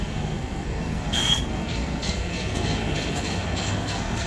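Heavy road traffic passing close by: truck and other vehicle engines and tyres make a steady low rumble. About one and a half seconds in, a short, sharp, high-pitched burst stands out as the loudest moment.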